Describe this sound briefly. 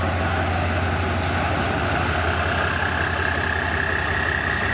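A diesel-electric locomotive of the State Railway of Thailand runs at low speed into a station, with a steady low engine drone.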